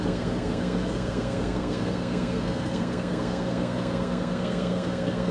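Saltwater reef aquarium running: a steady pump hum with water moving and trickling through the tank.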